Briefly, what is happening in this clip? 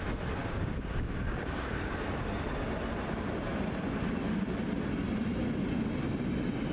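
Diesel-hauled freight train passing close by, its wagons rolling past with a rhythmic clickety-clack of wheels over the rail joints.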